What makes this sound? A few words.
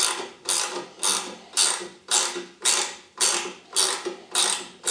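ratchet wrench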